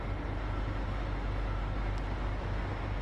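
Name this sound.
diesel locomotive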